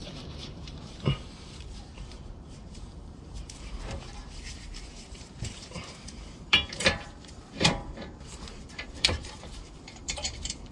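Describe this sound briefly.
Scattered metal clinks and knocks of a 2008 Acura TSX front brake caliper being fitted back by hand over new pads and rotor.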